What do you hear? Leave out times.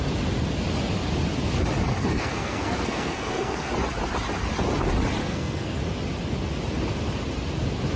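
Heavy storm surf breaking on rocks and against pier pilings, with wind buffeting the microphone: a steady rushing noise with a few louder wave hits.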